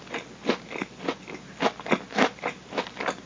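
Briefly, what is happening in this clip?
Close-miked chewing of a deep-fried Oreo: a steady run of sharp crunches as the fried batter and cookie are chewed.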